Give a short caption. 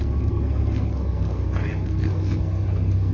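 Low, steady hum of motor-boat engines on the river, the tone shifting a couple of times as the engine note changes.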